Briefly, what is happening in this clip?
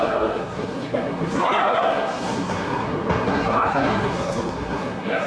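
People shouting in bursts in a large sports hall during a kickboxing bout, with thuds of gloved punches and kicks landing.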